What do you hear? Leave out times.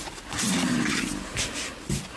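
Sheets of paper and sticker sheets being handled and shuffled: soft rustles and a few light taps.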